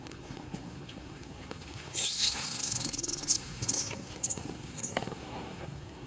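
Long-tailed macaques screeching: a harsh, high-pitched burst of about a second and a half starting a little over one and a half seconds in, followed by several shorter squeals.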